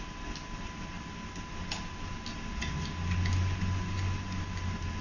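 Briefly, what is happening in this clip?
Irregular sharp little clicks and scrapes.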